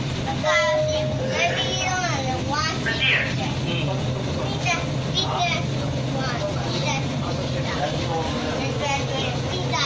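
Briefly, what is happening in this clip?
Steady low hum and rumble of a light-rail train running along its guideway, heard inside the passenger cabin, with passengers' voices talking throughout.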